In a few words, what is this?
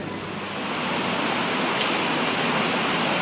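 noise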